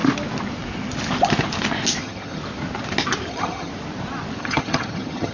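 A few sharp slaps and knocks, roughly a second apart, as fish are picked out of a cast net heaped on stone paving.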